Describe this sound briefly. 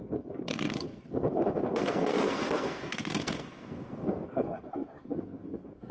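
P7745 fireworks battery firing: a string of sharp bangs at irregular intervals, some in quick clusters, as the shots burst in the air, with continuous noise between them.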